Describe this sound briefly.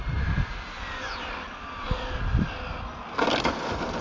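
A car passing on the road.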